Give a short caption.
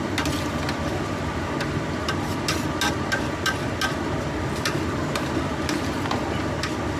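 A metal utensil stirring in a large stainless-steel pot of sautéing beef and aromatics.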